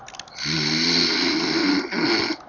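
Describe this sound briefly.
Snoring from a man lying on the couch.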